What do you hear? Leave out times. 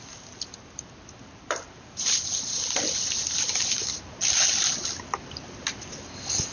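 Noises close on a headset microphone: a few short hissing rushes and several sharp clicks.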